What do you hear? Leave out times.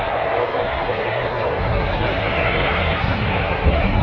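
Turboprop airliner's engines running steadily, a loud, many-toned propeller hum that holds level throughout.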